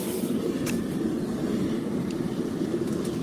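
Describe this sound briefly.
Steady low roar of a gas burner heating the crab-cooking pot, with a few faint clicks over it.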